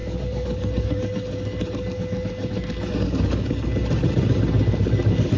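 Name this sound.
power saw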